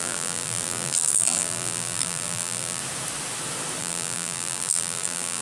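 A few short computer mouse clicks over near silence: two close together about half a second in, then two fainter single clicks, as files are selected for copying.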